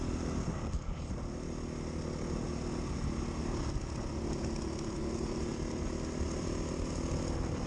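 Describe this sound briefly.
Rally enduro motorcycle engine heard from the rider's own bike, running hard on a loose gravel road. The revs change pitch several times, over a steady rushing noise.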